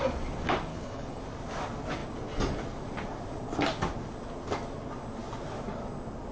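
A handful of soft knocks and bumps as a person gets up from a wooden chair and moves away, over faint room tone.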